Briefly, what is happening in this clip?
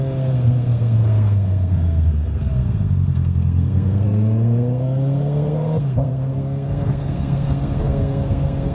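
Honda CBR650R's inline-four engine under way, its pitch holding steady for stretches.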